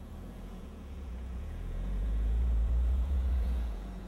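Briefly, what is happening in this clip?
A car passing close by.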